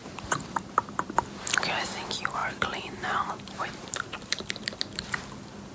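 Close-up wet mouth sounds: rapid tongue and lip clicks and smacks, with a short stretch of whispering about one and a half seconds in.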